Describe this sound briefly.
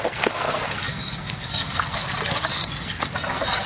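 Hands splashing and sloshing through muddy shallow water, with many small splashes and drips over a steady low hum.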